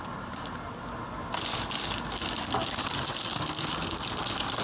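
Clear plastic zip-lock bags crinkling and rustling as hands rummage through them, starting about one and a half seconds in and going on without a break.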